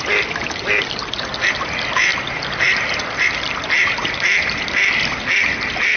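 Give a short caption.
Mallard quacking.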